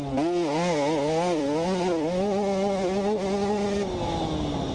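2011 KTM 150 XC's two-stroke engine running hard under the rider, its pitch wavering up and down as the throttle is worked, then falling away from about four seconds in as the rider rolls off.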